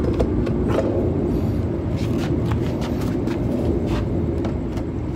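Light rustling and scattered clicks of hands handling the rear-wing stabilizers and tape on a car's spoiler, over a steady low hum.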